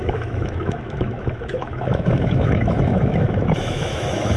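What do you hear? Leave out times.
A diver breathing through a scuba regulator underwater.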